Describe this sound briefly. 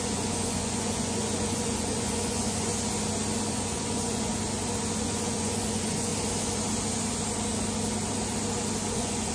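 Gravity-feed spray gun hissing steadily as it sprays clear-coat lacquer onto a car bonnet, over a steady low hum.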